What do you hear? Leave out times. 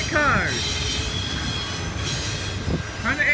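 CSX double-stack intermodal freight train rolling past, a steady rumble of wheels on rail.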